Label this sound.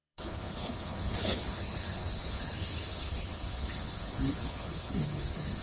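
insects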